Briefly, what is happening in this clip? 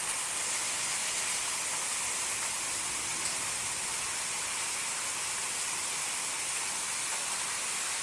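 Heavy rain falling steadily, a dense even hiss of downpour on pavement and roofs.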